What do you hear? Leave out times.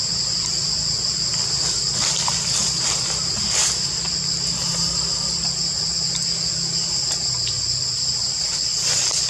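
Steady high-pitched insect chorus buzzing without a break.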